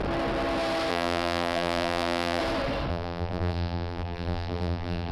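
Locomotive air horn sounding one long multi-note blast, ending about two and a half seconds in, over the rumble of the moving locomotive and wind on the microphone, which carry on alone afterwards.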